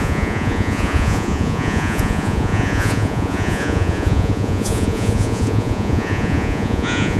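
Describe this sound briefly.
A bird, crow-like, cawing in a run of about ten evenly spaced calls.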